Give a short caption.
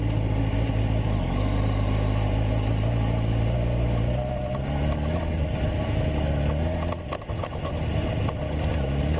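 Sport motorcycle engine winding down from high revs as the bike runs off the track onto grass.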